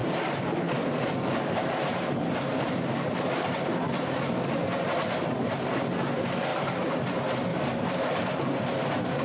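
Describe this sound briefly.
Loud, dense drum-and-percussion playing a steady rhythm to accompany a tribal street dance.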